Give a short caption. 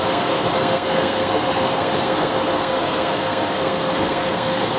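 A passenger train heard from a carriage window.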